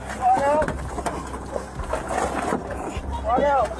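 Men's raised voices calling out short shouts, one burst about half a second in and another near the end, over a steady low hum and a few faint knocks.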